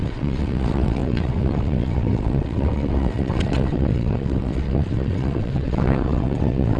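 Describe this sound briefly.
Wind rushing over the microphone of a moving road bike.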